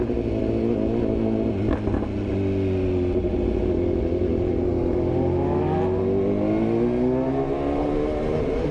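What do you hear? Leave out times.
BMW S1000R motorcycle's inline-four engine pulling hard under acceleration. Its pitch climbs with each pull and drops back again and again as the bike is ridden through the gears.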